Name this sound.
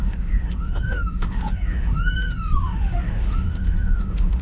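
siren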